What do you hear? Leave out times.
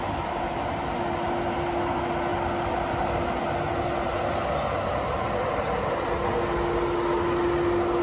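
LNER Class 91 electric locomotive powering up to depart.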